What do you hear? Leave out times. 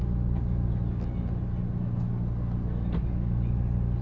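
Metro Cammell EMU train slowing to a stop and standing at the platform, heard from inside the car as a steady low electrical and mechanical hum.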